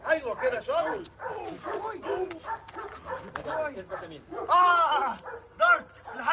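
A dog barking and yipping repeatedly in short, rapid calls, loudest about four and a half seconds in.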